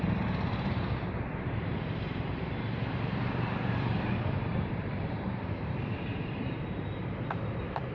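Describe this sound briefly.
Steady rumble of road traffic.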